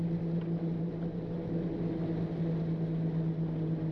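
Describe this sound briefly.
Jeep on Dominator XL rubber track conversion driving over snow, heard from inside the cab: a steady drone with a constant low hum from the engine and tracks.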